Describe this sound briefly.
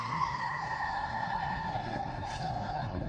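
A fire engine's mechanical siren, wound up again and again. Each time it rises quickly.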